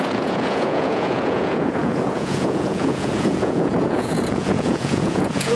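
Steady wind buffeting the microphone aboard a sailboat under sail in strong wind, with the rush of the sea beneath it.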